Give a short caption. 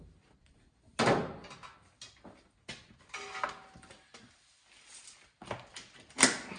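Clicks and knocks of a trickle charger's clip-on leads being unclamped from a car battery and the charger and its cables handled.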